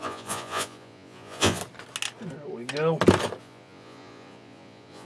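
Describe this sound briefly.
Irregular clicks and metal clinks as a leather glove fitted with riveted copper plates is handled and worked by hand.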